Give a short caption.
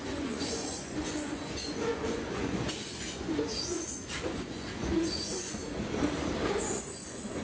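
Freight train of covered hopper cars rolling past, with a steady rumble of steel wheels on the rails. Short high-pitched wheel squeals come and go irregularly throughout.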